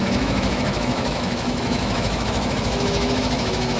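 Engine running at a steady speed, heard close up in its open engine bay, with a fast, even mechanical ticking over its hum.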